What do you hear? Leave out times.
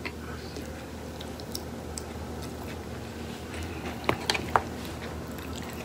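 A person quietly chewing and biting food, with scattered small sharp clicks.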